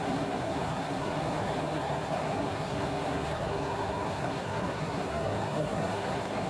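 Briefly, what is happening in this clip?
BAe Jetstream 31's Garrett TPE331 turboprop engines running at taxi power, heard inside the cabin: a loud, steady hum with constant propeller and engine tones over a wide rushing noise.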